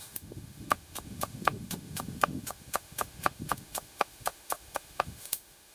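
Cleaver slicing shallots on a wooden chopping block: a steady run of sharp knocks of the blade on the wood, about four a second, starting about half a second in and stopping about five seconds in.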